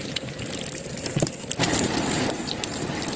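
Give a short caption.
A catch of live fish thrashing in shallow water, giving continuous splashing and sloshing with many small wet slaps and clicks.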